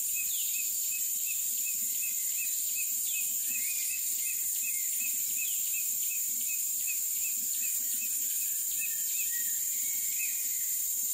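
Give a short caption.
Forest ambience: a steady high insect drone throughout.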